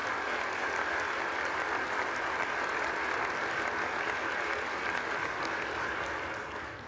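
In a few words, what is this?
crowd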